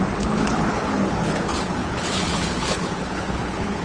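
Steady low hum and general background noise, with a stretch of brief crackling from about one and a half seconds in as gloved hands press shredded daikon into a thin clear plastic clamshell tray.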